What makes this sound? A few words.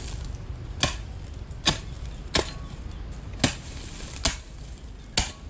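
hoe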